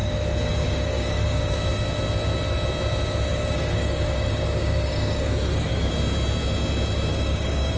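Electric-hydraulic power unit of a four-post car lift running, raising a loaded lift. It starts at the very beginning and settles into a steady hum with a faint whine.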